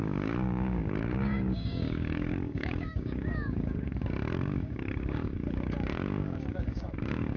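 Motorcycle engine revving up and down in quick throttle swings as the bike is held in a wheelie, with people talking in the background.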